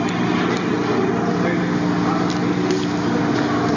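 A steady low hum with indistinct voices behind it.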